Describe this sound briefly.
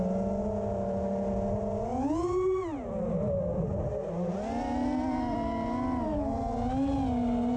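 FPV quadcopter's electric motors and propellers whining.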